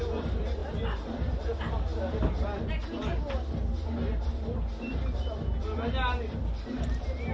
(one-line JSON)
{"title": "2 carroça. portugal-spain border (A.Mainenti)", "latitude": "40.61", "longitude": "-6.84", "altitude": "767", "timezone": "Europe/Berlin"}